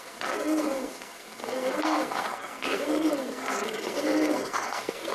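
Pigeon cooing over and over, a low arching coo repeated about every two-thirds of a second. A few short scuffs come in between, the loudest about two seconds in.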